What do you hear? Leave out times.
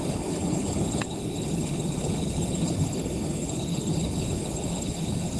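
Insects chirping in a fast, even, pulsing trill over a loud, steady low rushing noise.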